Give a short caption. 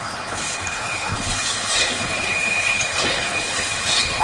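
NM class steam locomotive moving slowly.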